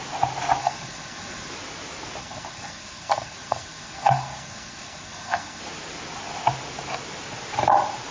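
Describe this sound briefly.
Small knife cutting into a crisp green apple on a wooden board: irregular little crunching clicks and taps.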